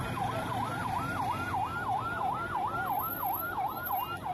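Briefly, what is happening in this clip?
Police vehicle siren sounding a fast yelp.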